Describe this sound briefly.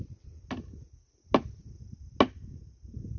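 Crickets or cicadas buzzing steadily and high. Over them the ox-drawn wooden plough scrapes and rustles through dry soil.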